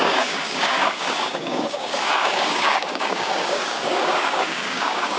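Loud, steady rushing hiss of fire hoses spraying water onto a burning boat.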